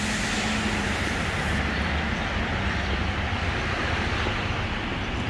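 Steady vehicle noise of a town street, with a low steady hum that stops about half a second in.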